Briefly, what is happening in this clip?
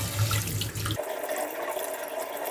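Tap water running and splashing over fish pieces in a stainless-steel colander in a steel sink as hands rinse them, with drips and small splashes.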